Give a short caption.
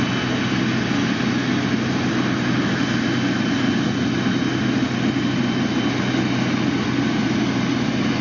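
Heavy diesel engine of road-construction machinery running steadily at working revs, a continuous low drone over the whole stretch.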